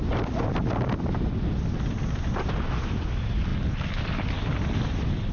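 Enduro dirt bike engine running hard, heavily buffeted by wind noise on the microphone.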